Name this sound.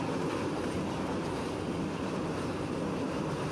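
train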